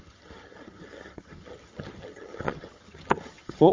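A hiker's footsteps on a rocky, muddy trail: a few separate scuffs and knocks over a faint hiss. A sharper knock of a loose rock shifting underfoot comes near the end.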